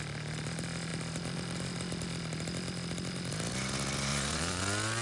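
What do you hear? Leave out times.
STIHL FS26 26cc two-stroke brush cutter engine on a test run. It idles steadily.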